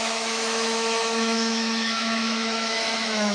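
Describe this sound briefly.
Electric random orbital sander with 320-grit paper spinning up with a rising whine, running at a steady pitch as it sands raised aluminium lettering.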